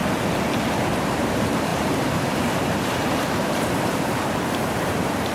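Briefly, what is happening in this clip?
Seawater washing over and around shoreline rocks: a steady rushing surf noise.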